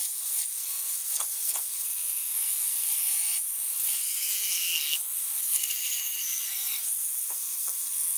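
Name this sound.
angle grinder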